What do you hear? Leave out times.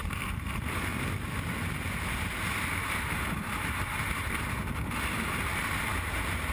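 Loud, steady rush of freefall wind blasting over a helmet-mounted camera's microphone, beginning in the slipstream at the open aircraft door.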